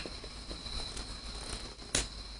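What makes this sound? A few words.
click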